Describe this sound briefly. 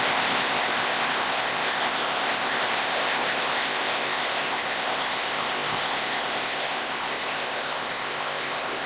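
Heavy rain pouring steadily, falling on a corrugated metal roof overhead.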